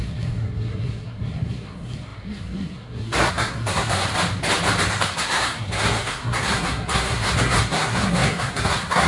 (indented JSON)
{
  "title": "淡水福佑宮, New Taipei City - Walking in the temple",
  "date": "2017-04-16 09:35:00",
  "description": "Walking in the temple, Firecrackers sound, temple fair",
  "latitude": "25.17",
  "longitude": "121.44",
  "altitude": "14",
  "timezone": "Asia/Taipei"
}